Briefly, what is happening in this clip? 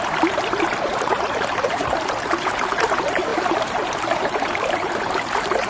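Steady rushing noise like a running stream, even and unbroken throughout.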